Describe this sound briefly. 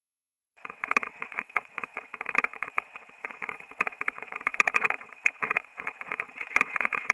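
Rattling and wind noise from a moving camera, thick with clicks and knocks.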